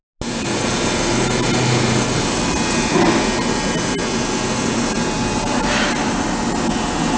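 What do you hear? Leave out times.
Ultrasonic cleaning tank running: a steady, harsh hiss from the transducer driving cavitation in the water.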